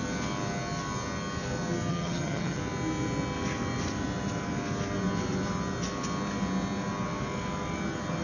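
Steady mechanical drone with a low hum and several steady tones, with a few faint clicks.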